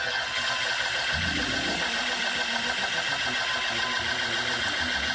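Keyboard holding a sustained chord under a steady wash of congregation shouting and applause.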